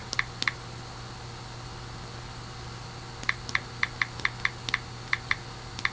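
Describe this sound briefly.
Typing on a computer keyboard: four runs of quick keystrokes with short pauses between them, over a steady low hum.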